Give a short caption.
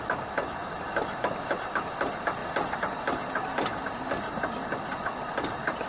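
Pump plunger of a Coleman NorthStar dual-fuel pressure lantern worked in quick strokes to pressurise the fuel tank.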